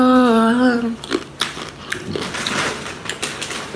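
A woman's voice held on one drawn-out note for about a second, then scattered sharp clicks and mouth noises close to the microphone.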